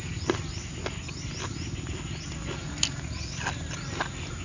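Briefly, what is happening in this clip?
Close-up chewing and crunching of grilled field frog.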